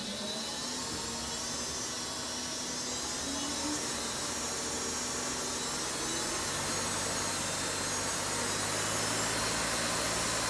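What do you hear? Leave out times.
Femco HL-55S CNC lathe spindle spinning its 24-inch three-jaw hydraulic chuck.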